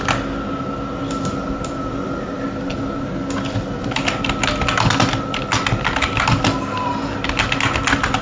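Computer keyboard typing: a few scattered key presses at first, then a quick run of typing from about halfway through, over a faint steady hum.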